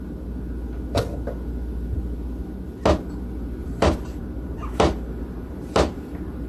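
Chef's knife slicing mushrooms on a plastic cutting board: a light tap, then four sharp knocks of the blade hitting the board, about a second apart.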